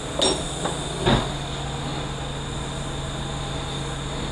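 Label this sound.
metal parts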